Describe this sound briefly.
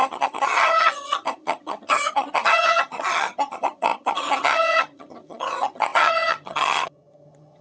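Domestic hens clucking and cackling.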